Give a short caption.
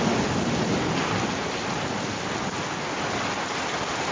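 Heavy rain pouring steadily onto pavement and parked cars, a dense, even hiss.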